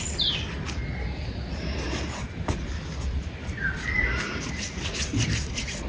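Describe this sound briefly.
Small birds chirping while hands rub, press and shape soft yeast dough on a floured wooden board, with faint rubbing and tapping.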